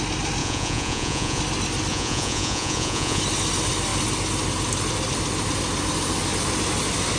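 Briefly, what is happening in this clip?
Dump truck's diesel engine running steadily while the hydraulic hoist tips the loaded bed and soil slides out the back.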